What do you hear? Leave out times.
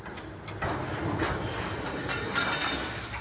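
Railway cars rolling directly over the track from between the rails: a steady rumble with the clattering knock of wheels on the rails, loudness swelling and dipping a few times as the cars and their wheel sets pass.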